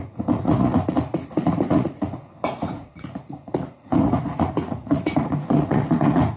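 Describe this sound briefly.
A fork stirring and scraping through flour and lumps of frozen butter in a stainless steel bowl.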